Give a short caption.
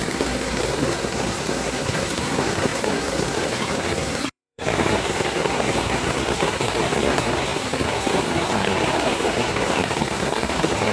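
Heavy tropical rain pouring steadily on clay-tiled roofs and the wet ground around them.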